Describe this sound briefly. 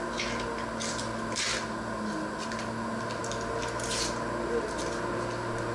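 Dry onion skins crackling and rustling as an onion is peeled with a small knife: scattered short crisp clicks.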